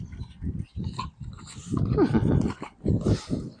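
A horse's low, rumbling sounds in several short bouts.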